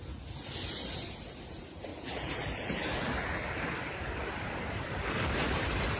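Wind buffeting the microphone over the steady wash of surf breaking on a rocky shore, the low rumble rising and falling in gusts.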